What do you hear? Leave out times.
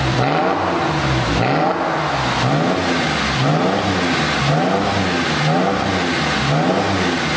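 Porsche 996 flat-six revved over and over in quick blips through a DesignTek sports exhaust with headers, replacement catalytic converters and a Valvetronic switchable muffler. The valve is open.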